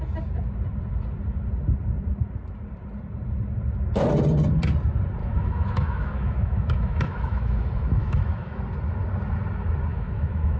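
A basketball striking the metal hoop with a loud clang about a third of the way in, then bouncing on asphalt a few more times, each fainter, over a steady low rumble.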